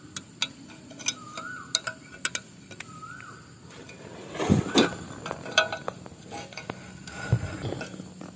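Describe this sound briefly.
Irregular metallic clicks and clinks of a wrench working on a mini tiller's bolts as they are tightened.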